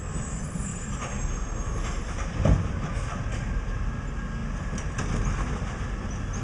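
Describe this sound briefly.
Peterbilt 320 garbage truck's diesel engine running hard as the Curbtender automated side arm hydraulically lifts and dumps a recycling cart.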